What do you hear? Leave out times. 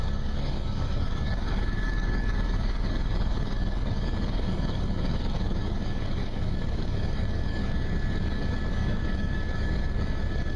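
Helicopter cabin noise in flight: the steady drone of the rotor and engine heard from inside the cabin, with a faint high whine on top.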